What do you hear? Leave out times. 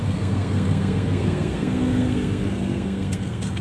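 A steady low mechanical hum.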